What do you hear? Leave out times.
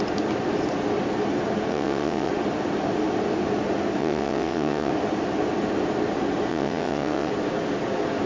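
A steady mechanical hum that holds level throughout.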